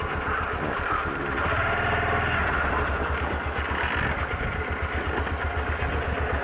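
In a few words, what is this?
motorcycle engine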